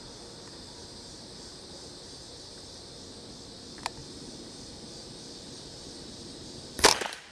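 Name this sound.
rifle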